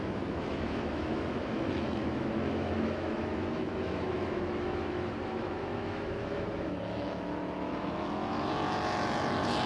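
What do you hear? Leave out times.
A field of classic-bodied dirt-track race cars running laps, their engines rising and falling in pitch as they pass.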